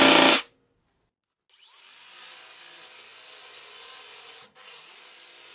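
A DeWalt 20V cordless 3-inch cutoff tool converted into a mini belt sander runs loud and unloaded for under a second, then stops. Later its narrow sanding belt rubs steadily on rusty sheet steel, a quieter rasping that breaks off briefly about four and a half seconds in and starts again.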